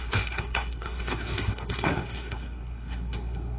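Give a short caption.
A stiff paper gift bag being handled and pulled open on a tabletop: scattered crisp paper crackles and sharp taps.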